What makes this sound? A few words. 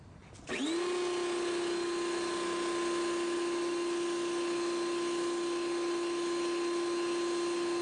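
pressure washer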